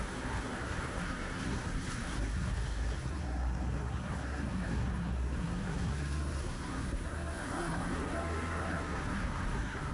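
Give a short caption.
Town-street ambience: a steady low rumble of traffic noise mixed with wind on the microphone, with no single event standing out.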